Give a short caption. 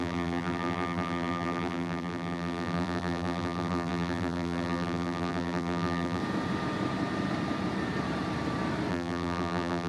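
Fire engines' diesel engines and pumps running steadily, with a faint high whine that comes and goes.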